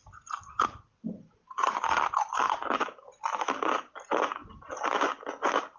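Hard ice coated in matcha powder being bitten and chewed: a crisp crunch at the start and another about half a second in, a short pause, then a steady run of loud crunching chews, several a second.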